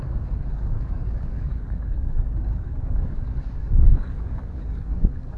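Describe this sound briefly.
Steady wind rumble buffeting the microphone on a small fishing boat at sea.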